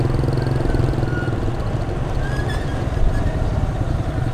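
Small motorbike engine running steadily while riding, heard from on board the bike, with road and wind noise and the other motorbikes ahead.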